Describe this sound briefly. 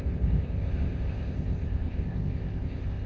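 A steady low rumble with a faint hum above it, unchanging throughout, with no separate knocks or clicks.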